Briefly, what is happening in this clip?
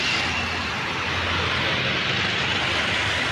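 Dhaka city road traffic.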